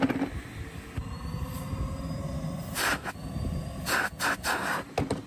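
Numatic Henry 160 vacuum cleaner running, the whine of its motor climbing as it comes up to speed, with a few loud rushing noises midway. It cuts off near the end as it is switched off.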